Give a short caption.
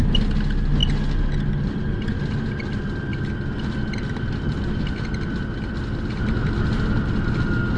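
City bus riding along, heard from inside: a steady low rumble with a drive whine that slowly rises and falls in pitch as the bus speeds up and slows.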